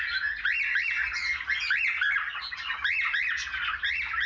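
Cockatiels chattering in a rapid, unbroken stream of overlapping rising-and-falling whistles and squawks. The calls are the breeding chatter of a mating pair, played to stir other pairs into courtship.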